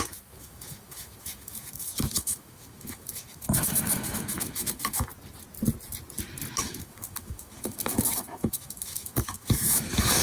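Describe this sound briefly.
Round ink blending tool rubbing and dabbing ink over a small paper print on a cutting mat, distressing it to look old: faint, irregular scratchy swishes and light taps.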